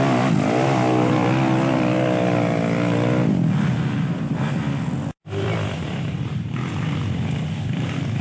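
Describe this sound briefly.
Off-road dirt bike engines revving, rising and falling in pitch as they are ridden up a muddy slope, in several clips cut together with abrupt breaks.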